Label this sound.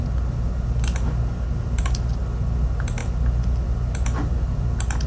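computer mouse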